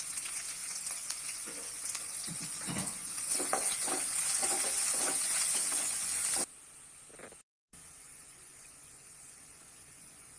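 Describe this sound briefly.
Sliced shallots sizzling in hot coconut oil with mustard seeds and curry leaves in a nonstick pan, stirred and scraped with a wooden spatula: frying the tempering for the curry.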